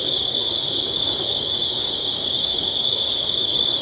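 Crickets chirring in one steady, continuous high trill.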